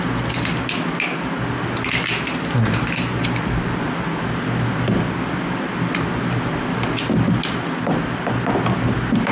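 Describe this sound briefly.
Irregular clicks, taps and rustles of wires and small plastic parts being handled and tied up by hand, over a steady low hum.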